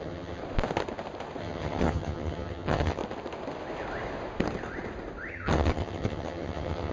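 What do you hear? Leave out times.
Fireworks bursting in the sky.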